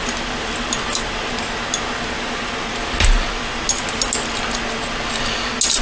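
Small metal clicks and taps as the hammer and trigger parts of a disassembled Iver Johnson .32 top-break revolver are worked free by hand, with a sharper knock about three seconds in and a quick run of clicks near the end.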